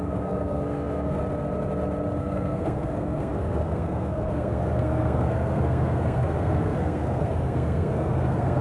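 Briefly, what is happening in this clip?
Yamaha MT-07's 689 cc crossplane parallel-twin engine pulling steadily in sixth gear at highway cruising speed of about 110 km/h, a constant low drone with a steady high whine over it.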